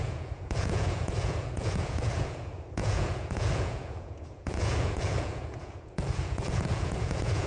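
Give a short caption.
Kerala temple-festival fireworks (vedikettu): a dense, rapid string of explosions, blast after blast.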